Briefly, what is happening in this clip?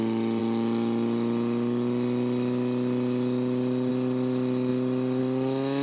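Portable fire pump engine running at high revs under load as it drives water through the hoses.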